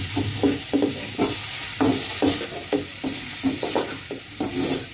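Oil sizzling in a metal kadai as green cauliflower florets fry, with a metal slotted spoon repeatedly scraping and knocking against the pan as the florets are stirred and lifted out.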